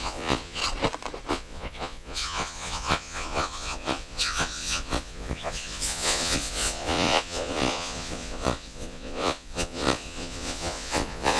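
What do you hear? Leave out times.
Freezer frost ice crunching and being chewed close to the microphone, a dense, continuous crackling, with frost scraped and scooped from a plastic freezer drawer.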